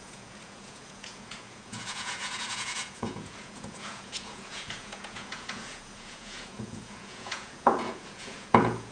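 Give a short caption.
Small plastic rolling pin rolling out fondant on a bamboo cutting board.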